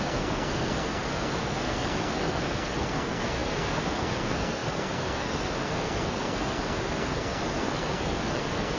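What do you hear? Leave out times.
Steady rush of the Fiellu waterfall pouring down a cliff into a rocky river, unchanging throughout.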